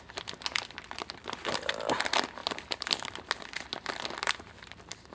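Clear plastic bag of an Australian combat ration pack (CR1M) crinkling as hands grip and turn it over, a dense run of irregular crackles.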